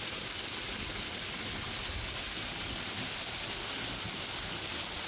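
Thin streams of a small waterfall splashing onto wet rock close by, a steady, even hiss.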